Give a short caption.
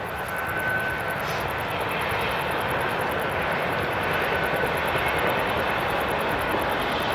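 PKP Intercity ED160 (Stadler FLIRT) electric multiple unit passing at a distance.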